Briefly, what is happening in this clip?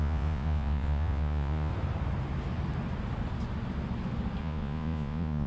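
City road traffic: a steady low rumble of cars passing on a wide multi-lane boulevard.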